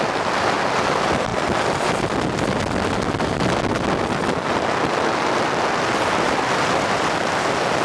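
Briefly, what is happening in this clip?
Wind rushing over the microphone at downhill speed, mixed with the roar of wheels rolling on asphalt: a loud, steady rushing noise that eases briefly a few times.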